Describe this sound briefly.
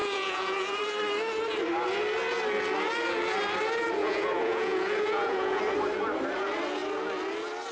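Several kartcross buggies racing, their high-revving 600 cc motorcycle engines rising and falling in pitch through gear changes and corners.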